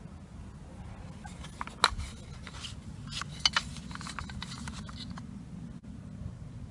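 Clicks and rattles of a hinged plastic cassette case being opened by hand and the compact cassette lifted out. The loudest click comes about two seconds in, then a quick run of clicks at about three and a half seconds and a few softer ones after.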